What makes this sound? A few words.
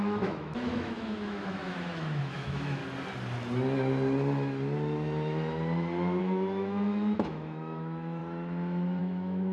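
rally car engine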